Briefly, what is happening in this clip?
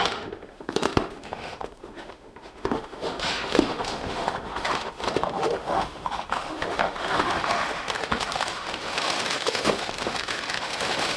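Cardboard shipping box being opened and handled, and crumpled brown kraft packing paper rustling and crinkling as it is pulled out. The rustling comes in stretches with a few short pauses.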